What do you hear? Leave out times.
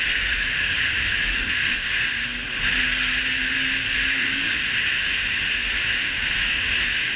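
Snowmobile riding at a steady speed: a continuous loud rushing noise with a low engine tone underneath that drifts slightly up and down in pitch.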